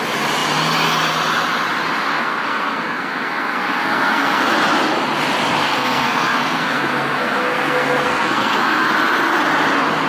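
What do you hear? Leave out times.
Steady road traffic noise swelling and fading as vehicles pass.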